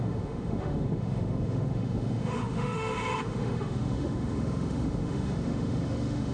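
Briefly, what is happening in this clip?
Motorcycle running steadily on the move, with road and wind noise.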